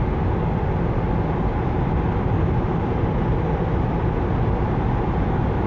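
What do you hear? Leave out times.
Cabin noise inside a 2016 Renault Espace cruising at about 100 km/h: steady low road and wind noise.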